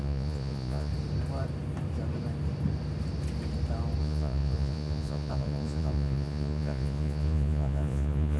Azambuja, on the train to porto - phone conversation
a man talking on the phone during the journey to porto. the conversation went on for over two hours. in the background hum and rumble of the train.
Portugal, 29 September, 12:06